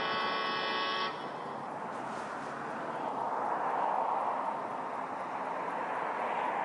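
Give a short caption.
Vehicle noise at a truck stop.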